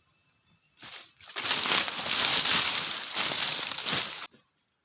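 Close footsteps crunching through dry leaf litter and brushing past foliage, a loud dense crackling and rustling that starts about a second in and cuts off abruptly near the end.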